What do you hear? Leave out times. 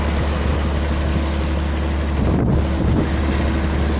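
Wind buffeting the microphone in irregular gusts.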